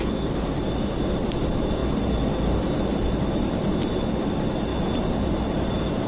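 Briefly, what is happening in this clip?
Steady low rumble and hiss.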